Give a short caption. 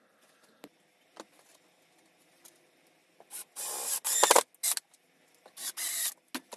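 Workshop tool sounds on a steel part: scattered clicks and knocks.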